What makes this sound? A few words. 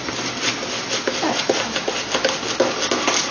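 shaving brush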